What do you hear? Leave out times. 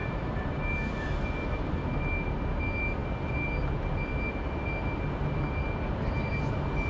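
Steady rumble of trains standing at the platforms, with a low hum and a steady high-pitched whine.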